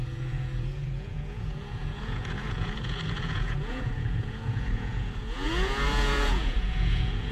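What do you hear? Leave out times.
Yamaha SX Viper 700 triple two-stroke snowmobile engine under a rider's throttle.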